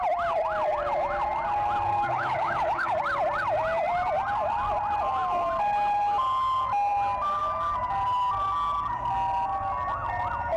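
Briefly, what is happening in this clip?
Several police car sirens sounding at once as a convoy of patrol cars passes, loud throughout: slow rising-and-falling wails, fast yelps and a two-note hi-lo pattern overlap.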